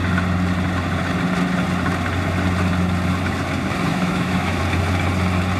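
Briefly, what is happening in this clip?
Kubota DC-70 Plus rice combine harvester running steadily while cutting rice: a loud, even engine drone with a deep low hum and the clatter of the machinery over it.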